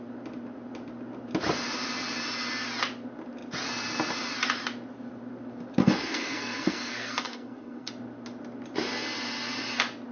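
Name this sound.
power screwdriver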